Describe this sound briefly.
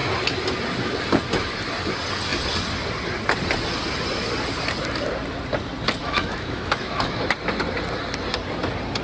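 A 2 ft 9 in narrow-gauge electric tramcar running along the track: a steady running rumble with frequent sharp clicks from the wheels over rail joints and points.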